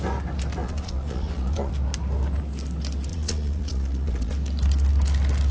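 A large dog's claws tapping on concrete in scattered light clicks as it walks, over a steady low hum.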